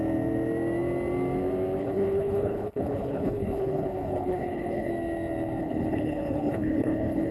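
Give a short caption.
A race car's V8 engine at racing speed, heard from inside the cockpit.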